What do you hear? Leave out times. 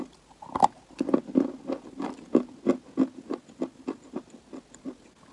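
Close-up chewing and crunching of a chunk of edible chalk clay.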